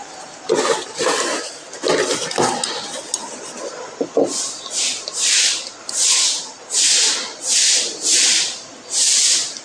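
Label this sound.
pliers scraping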